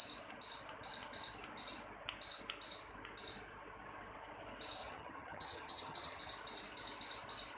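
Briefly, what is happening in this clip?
Khind tower fan beeping in answer to remote-control button presses.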